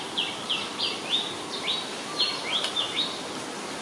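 A bird calling: a run of short, high notes, each sliding down in pitch, repeated about three times a second with a brief pause past the middle.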